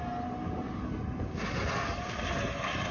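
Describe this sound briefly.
Case TV620B compact track loader's diesel engine running under load while its Loftness Battle Ax forestry mulcher drum spins.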